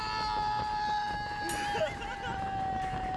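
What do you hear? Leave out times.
Speedboat running at speed over open water, with a steady rumble of engine and hull and wind buffeting the microphone.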